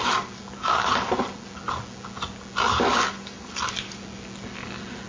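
Chef's knife slicing through a crisp green bell pepper on a wooden cutting board: a handful of separate crunchy cuts, each with a light knock of the blade on the board, thinning out in the last couple of seconds.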